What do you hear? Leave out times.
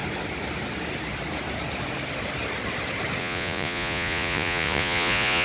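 Heavy rain pouring steadily onto a street, pavement and parked cars: a dense, even hiss.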